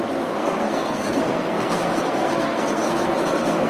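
Marker pen writing on a whiteboard: the felt tip rubbing steadily and faintly across the board as a word is written.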